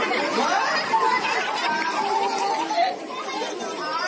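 Several voices talking over one another: stage dialogue mixed with chatter, echoing in a large hall.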